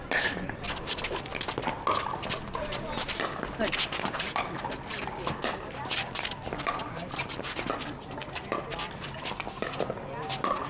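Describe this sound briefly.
Pickleball paddles striking a hard plastic ball in a doubles rally.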